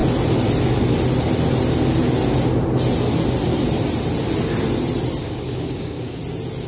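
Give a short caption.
Gravity-feed paint spray gun hissing steadily as compressed air atomises paint onto sheet-metal panels. The hiss breaks off for an instant a few times between passes.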